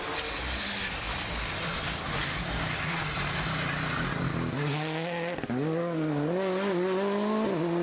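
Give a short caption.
Rally cars at full speed on gravel: engines revving hard and shifting up through the gears in quick steps, with stretches of revving up and down between shifts, over a constant noise of tyres on loose gravel.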